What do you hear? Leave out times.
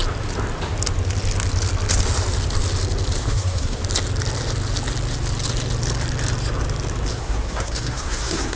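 Eating sounds up close: roast chicken being pulled apart with plastic-gloved hands and chewed, giving scattered small crackles and clicks over a steady low rumble.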